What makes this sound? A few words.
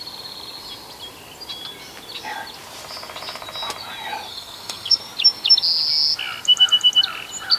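songbirds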